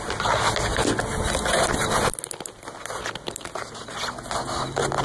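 Rubbing and irregular clicks of a cell phone being handled and zip-tied to a metal antenna mast, heard close on the phone's own microphone, with a run of clicks about halfway through and a louder knock near the end.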